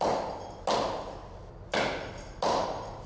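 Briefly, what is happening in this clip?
Sharp percussive strikes in an uneven, repeating dance rhythm.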